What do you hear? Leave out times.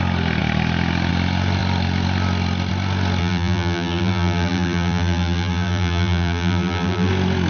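Diesel tractor engine running steadily under load as it drags a rotary puddler through flooded paddy.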